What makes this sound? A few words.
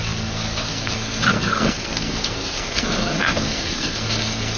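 puppy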